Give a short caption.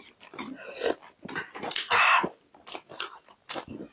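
Close-miked eating sounds.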